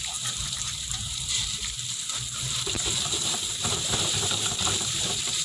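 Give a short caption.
Egg and noodles sizzling in hot oil in a wok, with a metal spatula scraping and tapping against the pan.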